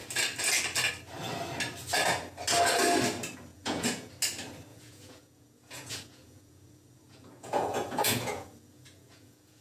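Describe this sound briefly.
Metal pots, pans and utensils clattering at a kitchen stove.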